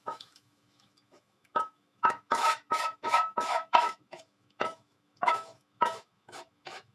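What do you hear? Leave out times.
Wooden spatula scraping out a wok, pushing sauced tofu into a bowl. A softer scrape comes first.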